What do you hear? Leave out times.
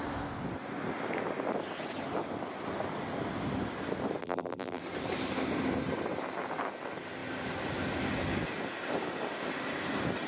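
VIA Rail passenger train passing, its diesel locomotive running and the coaches' wheels rolling and clicking over the rails in a steady rush of rail noise.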